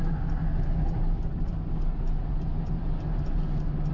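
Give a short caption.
Engine drone and road noise heard from inside a delivery truck's cab while driving: a steady low hum.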